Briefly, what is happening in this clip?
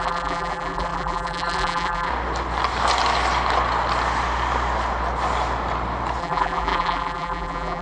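Ice hockey play: skates scraping on the ice and sticks and puck clacking, over a steady low hum. Occasional sharp knocks stand out.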